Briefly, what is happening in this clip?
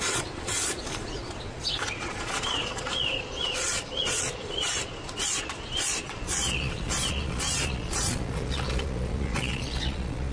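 Aerosol can of grey primer spraying in short hissing bursts.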